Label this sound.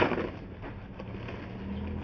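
plastic wrapping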